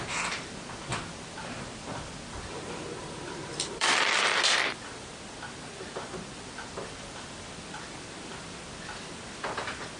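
A clock ticking in a quiet room. About halfway through, a loud clatter lasts about a second.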